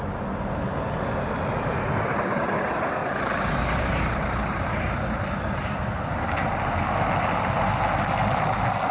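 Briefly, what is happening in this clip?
Heavy diesel trucks pulling away and driving past one after another.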